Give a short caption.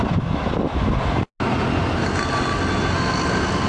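Passenger train hauled by a CC 206 diesel-electric locomotive passing at speed.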